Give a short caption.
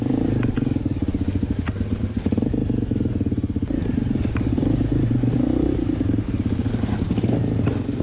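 Enduro dirt bike engine running close up, its revs rising and falling in short throttle blips as the bike crawls over rocks in a riverbed.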